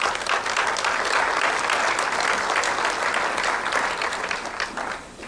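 Audience applauding: dense clapping that fades out about five and a half seconds in.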